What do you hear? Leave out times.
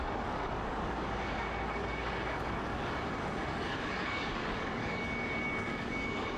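Airbus A350 airliner's Rolls-Royce Trent XWB turbofan engines running: continuous loud jet noise with a deep rumble.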